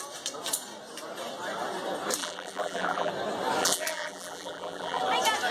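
Indistinct chatter of several people talking, with a few short clicks.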